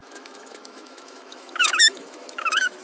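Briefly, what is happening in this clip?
Pocket knife blade scraped along the edge of a pine board to smooth out a spot of lifted grain.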